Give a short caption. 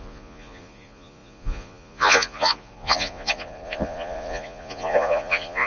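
Water sloshing and splashing as a camera is plunged into the sea.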